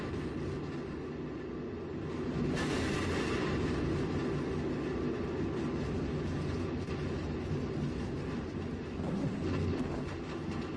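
Steady rumbling noise with whooshing swells, one about two and a half seconds in and a sharper, louder one near the end.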